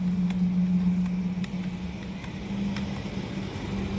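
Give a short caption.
A steady low hum under a few scattered sharp clicks of mechanical keyboard keys.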